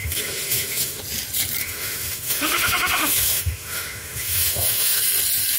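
A young goat bleats once, a single wavering bleat a little under a second long about halfway through.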